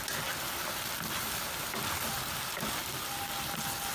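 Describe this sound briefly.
Vegetables sizzling as they stir-fry in a hot pan.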